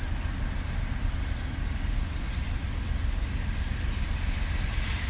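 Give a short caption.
Low, steady rumble of an approaching diesel freight train led by a Norfolk Southern AC44C6M locomotive, heard from afar and slowly growing louder.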